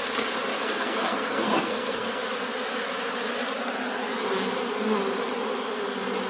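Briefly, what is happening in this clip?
Honey bees buzzing at a hive entrance.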